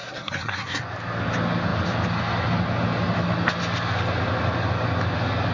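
A running steam boiler gives a steady low mechanical hum and rush, typical of its burner and blower firing. It fades up over the first couple of seconds, then holds steady with a few light taps.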